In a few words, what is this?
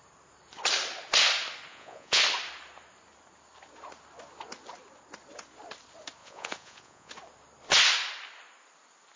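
bullwhip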